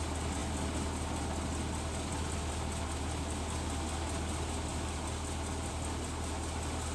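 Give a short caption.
Tractor-driven wheat thresher running at steady working speed: a constant low drone with an even rushing noise over it.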